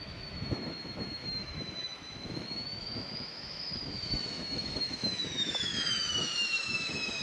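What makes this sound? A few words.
jet engine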